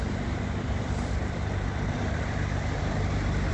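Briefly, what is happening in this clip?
Steady low vehicle rumble.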